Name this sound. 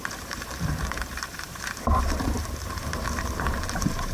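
underwater ambience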